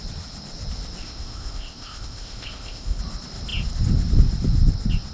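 Crickets trilling steadily and high-pitched, with a few short high chirps scattered through and a low rumble about three and a half seconds in.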